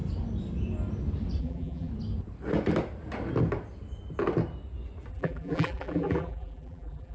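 A run of about seven sharp knocks and rattles of hard plastic, from a motorbike helmet and scooter body being handled, starting about two and a half seconds in and stopping shortly before the end.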